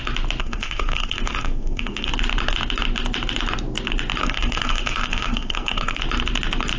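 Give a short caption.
Fast, steady typing on a Tofu65 custom mechanical keyboard with lubed JWK Epsilon switches, aluminium plate, acrylic case, O-ring, tape mod and PCB foam: a dense run of keystroke clicks with a few brief pauses.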